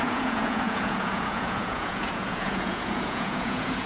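A fire engine's diesel engine running steadily, a little louder in the first second.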